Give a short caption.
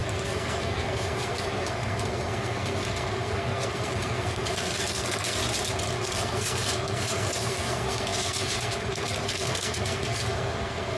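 Plastic cling wrap being handled.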